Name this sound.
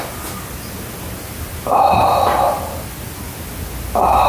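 breathing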